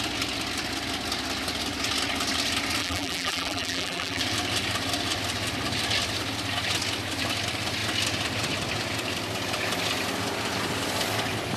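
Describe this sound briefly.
DF11 diesel-electric locomotive running under power as it hauls passenger coaches, with the wheels clicking and clattering over the track.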